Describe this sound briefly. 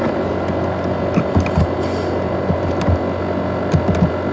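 ASUS X543UA laptop's cooling fan running with a steady whir and a few fixed whining tones, the jet-engine-like noise of the broken-down laptop. Irregular sharp clicks and taps sound over it.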